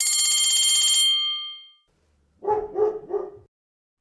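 An electric bell rings rapidly for about a second and dies away, then a dog barks three times.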